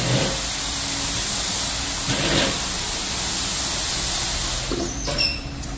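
Automatic gantry car wash spraying the car: a steady high hiss from the spray nozzles, which cuts off about four and a half seconds in, followed by a few short metallic clunks from the machine.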